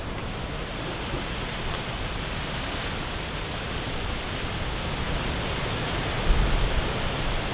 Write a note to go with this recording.
Strong wind blowing into young bamboo trees, a few birds, and some human sounds in rural Japan on New Year's Day, 2015.